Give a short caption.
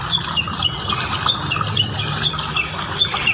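Birds chirping and trilling over a steady rush of water.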